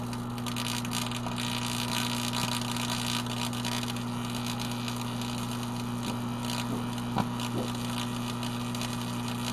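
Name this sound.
microwave oven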